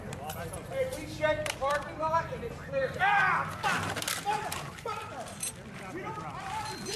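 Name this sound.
voices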